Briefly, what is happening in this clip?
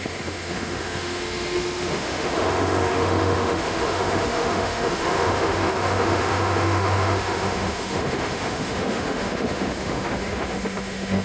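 Outboard motor pushing a small aluminium fishing boat across a lake, running steadily.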